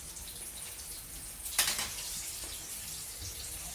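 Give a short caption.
Egg-soaked eggplant omelet with ground pork frying in hot oil in a pan.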